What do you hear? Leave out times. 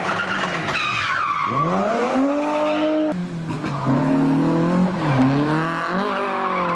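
Rally car engines revving hard through the gears, the pitch climbing and falling again and again as the drivers shift and lift.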